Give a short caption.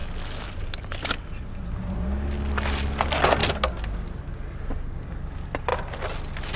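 Clattering knocks and clicks of discarded computer parts being handled and sorted through.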